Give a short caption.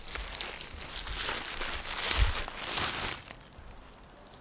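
Unboxing: a cardboard box being opened and handled with knocks and scrapes.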